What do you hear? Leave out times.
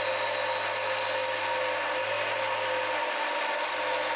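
Einhell bench grinder running steadily while the rusty steel head of an old hammer is pressed against its grinding wheel: a continuous hiss of grinding over the motor's hum as the rust is ground off.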